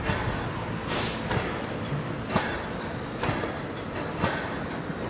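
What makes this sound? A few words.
steam locomotive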